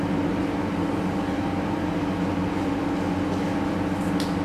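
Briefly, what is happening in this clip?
A steady mechanical hum with a pitched drone runs throughout.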